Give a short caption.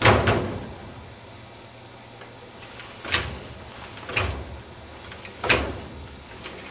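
Rotax 582 two-stroke twin being turned over by hand through its propeller, cold and not yet started.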